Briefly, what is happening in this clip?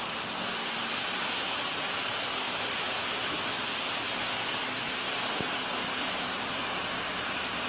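H0-scale model train (Liliput BR 01.10 steam locomotive with coaches) running along the track: a steady whirr and rolling hiss from the motor and wheels.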